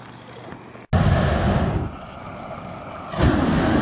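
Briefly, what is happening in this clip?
Single gunshots from an AR-style rifle and a pistol, between several bursts of a backpack flamethrower firing, each a loud, steady rush of flame.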